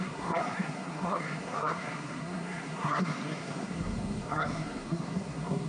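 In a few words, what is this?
goose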